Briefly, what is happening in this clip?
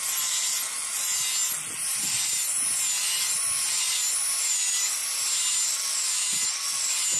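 Electric angle grinder running and grinding rust off a steel axe head: a steady high whine with a gently wavering pitch over a gritty hiss.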